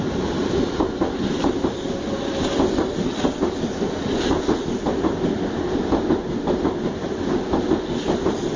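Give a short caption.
SuperVia electric commuter train pulling out of the station and running along the platform.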